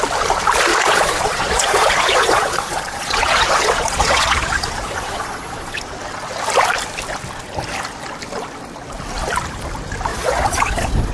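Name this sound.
lake waves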